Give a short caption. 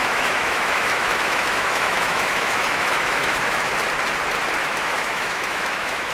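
Audience applauding.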